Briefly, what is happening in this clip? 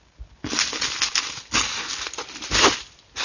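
Clear packing tape on a white cardboard mailer being slit with a utility knife and pulled loose: irregular bursts of tearing and crinkling.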